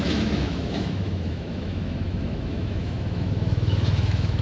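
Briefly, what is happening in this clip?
A motor vehicle's engine running.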